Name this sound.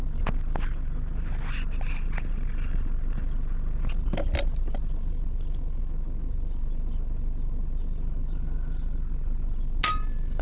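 rifle shot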